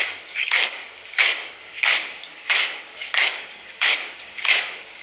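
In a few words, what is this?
marching footsteps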